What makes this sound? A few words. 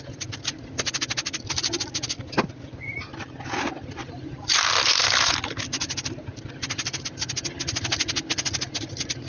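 spray can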